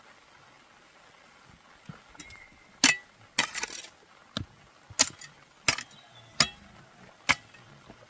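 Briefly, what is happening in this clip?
Metal hoe blade striking dry, stony soil.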